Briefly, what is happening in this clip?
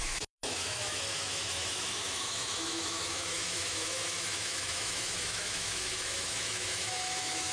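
Broccoli, garlic and chilli frying in hot oil in a non-stick wok: a steady sizzling hiss.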